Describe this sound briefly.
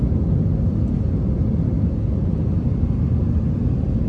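Airliner cabin noise.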